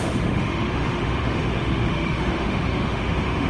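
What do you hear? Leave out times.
Steady low rumble of an airport concourse's background noise.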